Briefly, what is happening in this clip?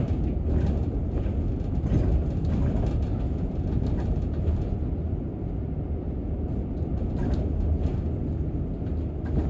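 Inside a moving London double-decker bus: steady engine and road rumble, with frequent small rattles and knocks from the bodywork and fittings.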